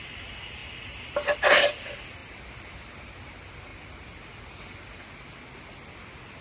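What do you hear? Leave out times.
Steady high-pitched insect chorus.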